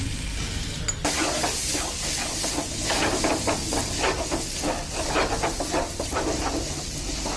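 Raw chicken pieces frying in hot butter and oil in a frying pan: the sizzle grows sharply about a second in, then a wooden spatula stirs and scrapes the pieces around the pan in quick, repeated strokes as they sauté.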